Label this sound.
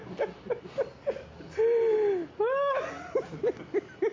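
laughter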